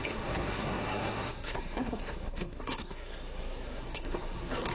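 Tractor engine running while it tows a ground-driven manure spreader through the last of its load, then dropping back to a low idle about one and a half seconds in. Scattered metal clanks and knocks follow.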